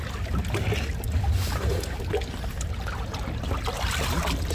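Water splashing and lapping at the side of a small boat, where a whale shark's head breaks the surface against a man's outstretched arm, in short irregular splashes over a steady low rumble.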